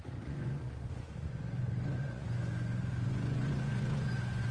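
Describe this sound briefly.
ATV engine running as the quad drives through a shallow stream, getting louder as it comes close, with water splashing from its wheels.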